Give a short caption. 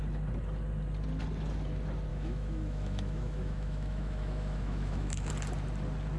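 New Holland excavator's diesel engine running steadily, heard from inside the cab as a constant low hum, while the hydraulics work the arm and bucket.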